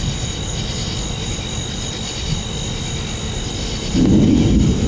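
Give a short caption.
Chorus of crickets and other insects, a steady pulsing trill.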